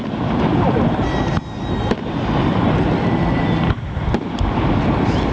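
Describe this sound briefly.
Fireworks display.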